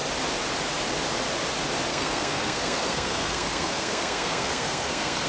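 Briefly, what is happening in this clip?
Waterfall pouring, a steady rushing hiss of falling water that holds at one level.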